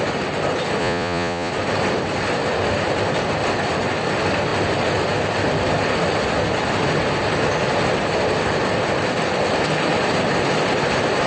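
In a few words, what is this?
rain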